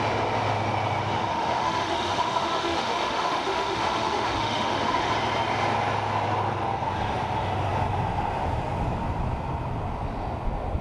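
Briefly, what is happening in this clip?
HST test train with a Class 43 diesel power car passing at speed. The power car's engine hum builds.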